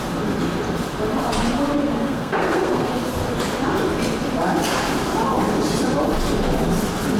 Poznan, Wielkopolski Square, Passport office - waiting room
Poznań, Poland